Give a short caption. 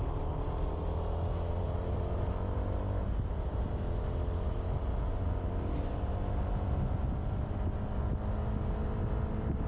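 Honda scooter engine running on the move.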